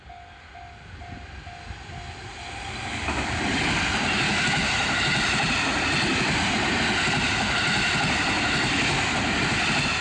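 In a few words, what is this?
crossing bell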